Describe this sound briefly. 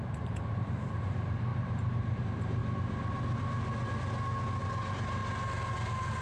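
Union Pacific diesel freight locomotive sounding its multi-note air horn in three long blasts.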